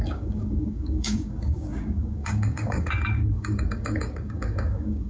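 A small plastic glitter tube handled and opened with a few separate clicks, then shaken and tapped over a glass dish so chunky glitter ticks out into it in a quick, even run of about seven ticks a second for two and a half seconds.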